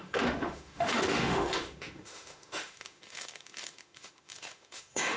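Unpacking noises: cardboard and plastic packaging rustling and crinkling as parts are lifted out of the box, then a plastic bag of hardware being handled with small clicks. A sharp knock comes near the end.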